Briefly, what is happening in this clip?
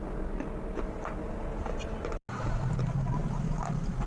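Sticks of school chalk being bitten and chewed close to the microphone.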